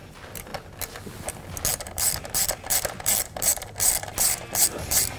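Ratchet wrench with a 10 mm socket on an extension clicking in short even strokes, about three a second, as it backs out the bolt that holds an ignition coil pack down. A few faint ticks come first, and the clicking starts in earnest about one and a half seconds in.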